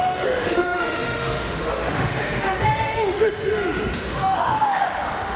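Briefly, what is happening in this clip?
Indoor basketball game: a ball dribbled on a hardwood court with sneakers squeaking and voices calling out, all echoing in a gymnasium.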